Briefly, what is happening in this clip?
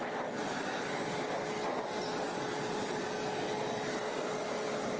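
Canister wet/dry shop vacuum running steadily as a blower, air rushing from its hose nozzle through a goat's long coat, with a steady whine over the rush.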